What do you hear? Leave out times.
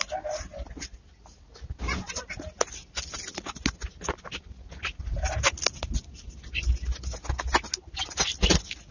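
Plastic photocard sleeves, cardboard backing boards and tape being handled: irregular crinkling and rustling in short clusters, with brief tearing sounds.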